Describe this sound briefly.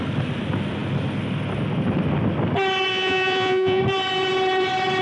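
A train passing close by, its wheels and cars rumbling loudly.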